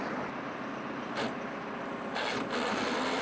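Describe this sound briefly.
Huddig backhoe loader working a vibratory cable plow: a steady machine running.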